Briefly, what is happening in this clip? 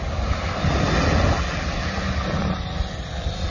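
Surf washing up the beach with wind buffeting the microphone.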